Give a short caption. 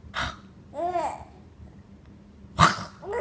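A baby cooing in short rise-and-fall calls and giving breathy little laughs between them.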